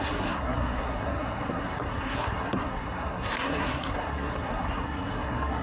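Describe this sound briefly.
Water sloshing and splashing beside a kayak as a hooked Australian bass is scooped into a landing net.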